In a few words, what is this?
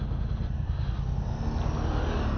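ATV engine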